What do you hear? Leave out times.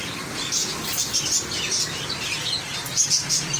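Many caged birds chirping, with short high chirps scattered throughout over a steady low hum of street noise.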